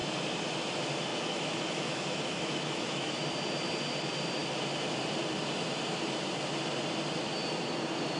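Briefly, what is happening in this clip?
Steady jet engine and rushing air noise heard inside a jet cockpit in flight, with a thin high whine over it.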